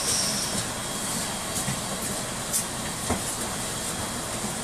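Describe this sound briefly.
City bus idling, heard from inside the cabin.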